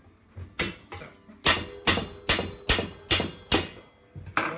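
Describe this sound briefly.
Hammer blows on a headset cup-removal drift, knocking the remaining headset cup out of a bicycle frame's head tube.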